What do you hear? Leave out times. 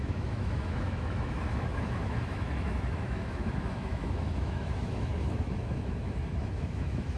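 Freight train of open-top gondola cars rolling past: a steady, loud rumble of steel wheels on rail.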